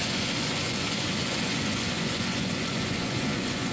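Chicken pieces and freshly poured sauce sizzling steadily in a hot frying pan.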